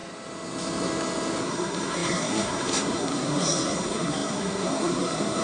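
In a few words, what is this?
MIG welder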